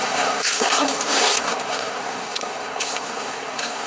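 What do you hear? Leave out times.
Scattered scrapes and knocks of bricklaying: a trowel working cement mortar and bricks being set in a wall.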